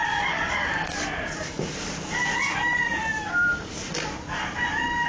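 Birds calling: several drawn-out calls that each fall slightly in pitch, with a couple of sharp clicks between them.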